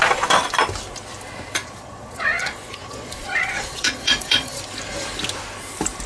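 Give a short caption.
Spoons stirring and scraping a thick, creamy stew in a cast-iron Dutch oven.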